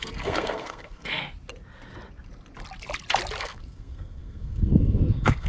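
Water splashing and sloshing as a hooked fish thrashes at the surface beside the boat and is grabbed by hand, with a heavy low thump about five seconds in.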